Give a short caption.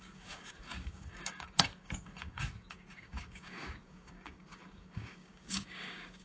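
Black plastic shroud being worked by hand into place over the flywheel of a chainsaw powerhead, making irregular small plastic clicks, taps and scrapes.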